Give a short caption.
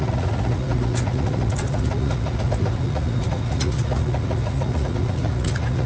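Dickinson Newport diesel cabin heater burning out of control, a runaway caused by too much fuel let into the burner before lighting: a steady low rumble with irregular crackles and ticks.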